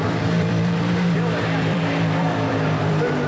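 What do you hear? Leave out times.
Twin-turbo Ford Cortina drag car's engine revving up during a burnout, its rear tyres spinning in smoke. The engine note climbs, is held high.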